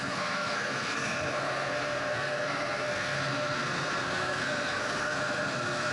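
Snowmobile engine running under way at a steady pitch, with the rush of the machine moving along the trail.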